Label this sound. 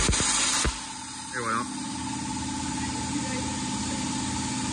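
plasma cutter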